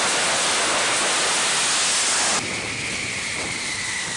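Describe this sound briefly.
F-35C Lightning II's Pratt & Whitney F135 turbofan running, a loud, steady rush of jet noise.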